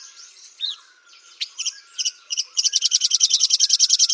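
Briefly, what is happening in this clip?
Small songbirds singing.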